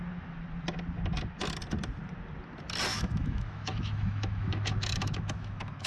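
Small clicks and scrapes of a hand screwdriver backing out the bolts that hold a motorcycle's plastic tail panels, with two short scraping rustles about two and a half and five and a half seconds in. A low steady hum sits underneath.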